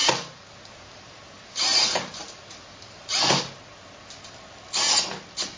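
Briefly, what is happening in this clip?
Small servo motors in a 3D-printed robotic hand whirring in short bursts as they drive the fingers, starting and stopping over and over.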